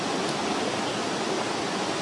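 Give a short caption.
Steady rushing of a jungle stream flowing over rocks, even throughout. A few light clicks sound over it.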